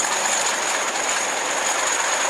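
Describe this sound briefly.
English Electric Class 40 diesel locomotive 40145 working a train past at close range, with its engine running under load.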